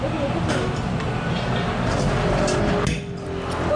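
Claw machine's claw at work among prize boxes, clicking and knocking over steady arcade noise, with one sharp knock about three seconds in.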